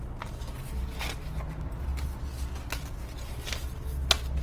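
Paper banknotes being handled and flipped through by hand: a handful of short rustles, the sharpest near the end, over a low steady hum.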